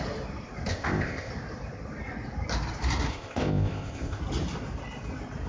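Bowling alley din: a steady low rumble with several sharp knocks and thuds, the loudest a heavy thud about three and a half seconds in as a bowling ball is released onto the lane.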